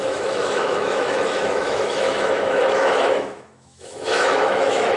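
Straw-nozzle aerosol can of polyurethane expanding foam spraying with a steady hiss. It stops about three and a half seconds in and starts again half a second later. This is the type of can whose flow cannot be controlled and keeps going after the trigger is released.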